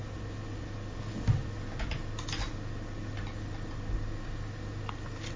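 A few scattered, faint clicks from computer controls (keyboard or mouse) over a steady low hum.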